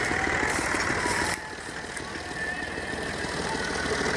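Tractor diesel engine running steadily with a fast, even chugging beat. The sound dips a little about a third of the way in and swells back near the end.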